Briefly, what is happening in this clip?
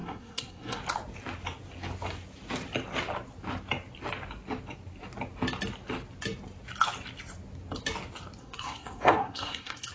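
Close-up chewing of a crunchy hard-shell taco: irregular crackles and wet mouth smacks. Now and then there are light clicks as fingers pick food off the tray.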